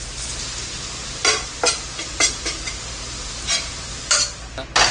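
Hot oil sizzling steadily in a cast iron skillet as hush puppy batter is spooned in, with several sharp clinks of the spoon against the metal pans.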